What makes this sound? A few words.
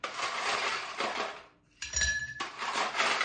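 ice cubes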